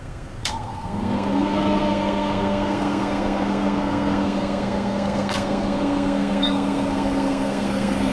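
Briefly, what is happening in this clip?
Hot-air rework station blowing.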